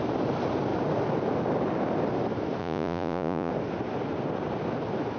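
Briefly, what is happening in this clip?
Steady rush of wind buffeting the microphone.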